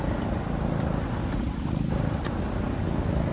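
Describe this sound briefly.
Tabby cat purring steadily right at the microphone while being petted, a low rumble, with occasional rustles of fur against the phone.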